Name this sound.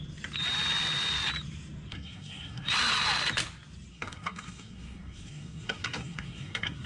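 cordless drill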